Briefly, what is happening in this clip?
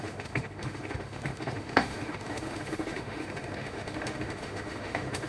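Pork-bone curry bubbling at a boil in a wok, with a spoon scraping and knocking against the pan as it is stirred: a steady bubbling broken by scattered sharp clicks.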